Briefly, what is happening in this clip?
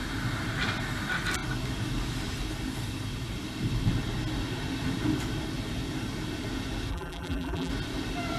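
Passenger train running along the track: a steady rumble of wheels and running gear.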